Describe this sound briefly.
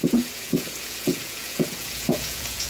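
A cleaver chops a red bell pepper on a wooden cutting board.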